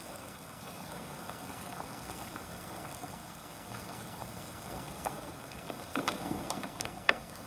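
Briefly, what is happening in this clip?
Pot of chicken and mussel soup on a gas stove: liquid sloshing over a steady low hiss.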